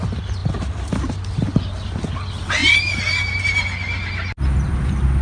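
Appaloosa horse's hooves pounding on dry dirt as it gallops, followed by a whinny that rises quickly and holds for about two seconds. The sound then cuts off abruptly, and a steady background noise follows.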